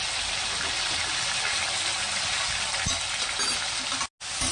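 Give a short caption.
Diced vegetables sizzling in a hot stainless steel kadai.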